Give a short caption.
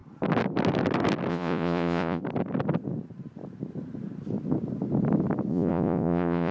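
Strong, gusty wind buffeting the phone's microphone, loud and uneven, rising and falling in gusts, as a thunderstorm approaches.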